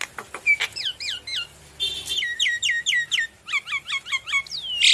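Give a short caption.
Javan myna singing.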